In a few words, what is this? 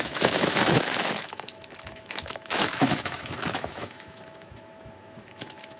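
packaging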